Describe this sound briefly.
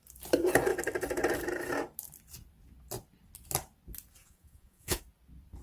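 Clear glitter slime being poked and stretched by hand: sticky crackling, clicking and tearing sounds.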